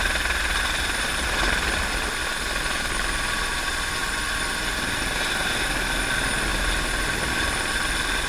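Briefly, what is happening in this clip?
Helicopter turbine and rotor running, heard on board as a steady mechanical rush with a high, even whine.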